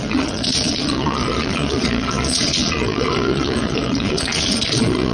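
Bathroom tap running steadily into a sink, with a few brief splashes as water is scooped up in cupped hands.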